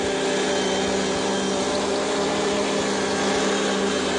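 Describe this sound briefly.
Ride-on lawnmower engine running steadily at one constant speed while mowing, heard close from the driver's seat.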